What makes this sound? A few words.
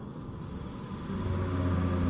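vehicle engine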